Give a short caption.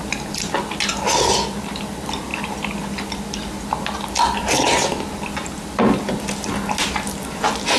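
Close-up eating sounds of biryani eaten by hand: chewing, with a handful of short clicks and clinks of fingers and dishes against the tray and a glass bowl, over a faint steady hum.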